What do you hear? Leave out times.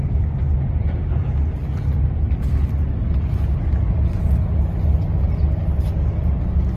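Steady low mechanical hum, unchanging throughout, with a few faint brief clicks.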